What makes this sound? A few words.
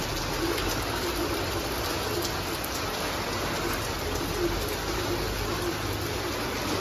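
rain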